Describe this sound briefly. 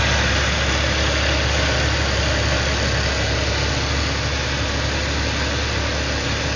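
Small SUV's engine started up with a brief flare.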